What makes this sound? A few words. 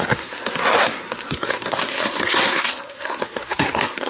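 plastic wrap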